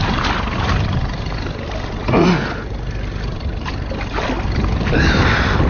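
Steady low rumble of a small fishing boat at sea. About two seconds in comes a short, loud sound that falls in pitch, and near the end a brief rush of hiss.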